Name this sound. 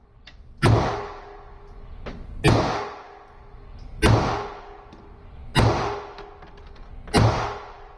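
pistol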